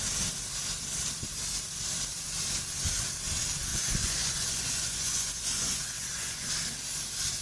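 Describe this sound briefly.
Gravity-feed air spray gun hissing steadily as it sprays primer surfacer.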